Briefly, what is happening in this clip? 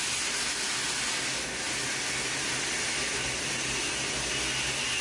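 Compressed air hissing steadily as it is blown through a car's water-filled cooling system, forcing the flush water out in a spray.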